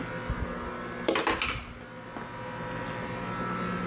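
A measuring spoon knocks a few times against a small plastic bowl about one and a half seconds in, as it is set down after stirring a cornstarch slurry. Underneath, a steady electrical hum.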